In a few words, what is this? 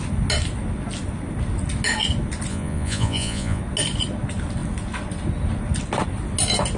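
cutlery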